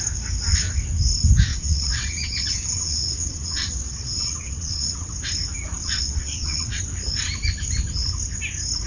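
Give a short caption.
Insects calling: a steady high-pitched hum with a rapid, even chirping layered over it, and scattered short ticks. A faint low rumble comes and goes underneath.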